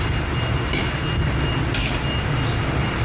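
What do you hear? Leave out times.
Kitchen knife cutting a white onion on a wooden chopping block: a handful of short, sharp, irregularly spaced taps of the blade and onion pieces on the board, over a steady low background hum.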